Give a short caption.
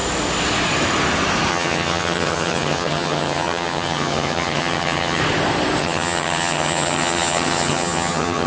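Steady rumble and hiss of a Boeing 787-8 Dreamliner's jet engines at taxi power, with a faint high whine.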